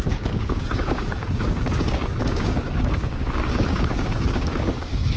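Mountain bike descending a rough dirt trail at speed: the tyres rumble over dirt and roots while the chain and frame clatter in quick, irregular knocks.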